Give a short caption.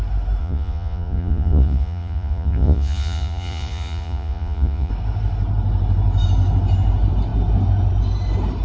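Indian Railways diesel locomotive approaching and passing close by, its engine giving a deep steady throb.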